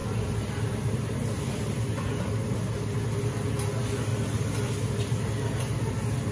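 A teppanyaki flat-top griddle sizzling as noodles and vegetables are worked on it with a steel spatula, over a steady low rumble, with a few light clicks of the spatula on the griddle.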